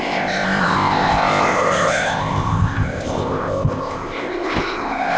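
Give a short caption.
Control-line stunt model airplane's small glow engine running steadily as the plane circles on its lines.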